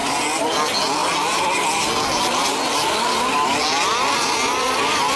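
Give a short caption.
Several 1:5-scale gasoline RC short-course trucks racing together, their small two-stroke engines overlapping in a whine that keeps rising and falling as they rev and back off.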